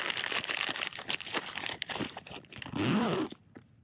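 Plastic soft-bait packet crinkling and crackling as a hand rummages in it and pulls out a ribbed soft plastic worm. The crinkling stops between two and three seconds in.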